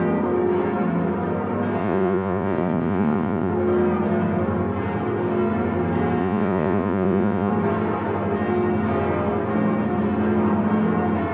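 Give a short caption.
The swinging bells of Notre-Dame de Paris, bourdons included, ringing together in full peal. Many bells strike in quick overlapping succession, so the deep hum and the higher tones blend into one continuous, unbroken sound.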